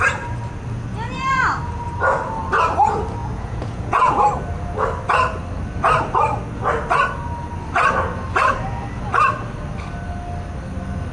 The hostess is looking for a dog, Dogs barking, Traffic Sound, Aircraft flying through, Binaural recordings, Zoom H4n+ Soundman OKM II
Zhongshan District, Taipei City, Taiwan, 17 February 2014